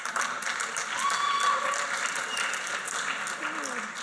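An audience applauding, many hands clapping at once, with a few voices calling out over the clapping.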